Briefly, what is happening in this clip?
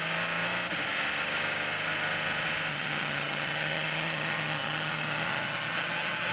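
Onboard sound of an Audi R18 e-tron quattro Le Mans prototype running on a wet straight: the 4.0-litre V6 turbodiesel drones steadily under a dense hiss of spray and wind, with a faint rising whine.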